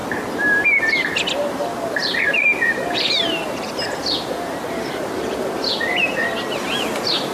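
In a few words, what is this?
songbird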